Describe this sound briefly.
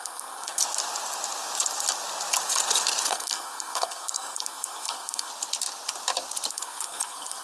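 Scattered sharp clicks and taps of birds pecking at and cracking sunflower seeds on a wooden platform feeder, with husks rattling on the tray.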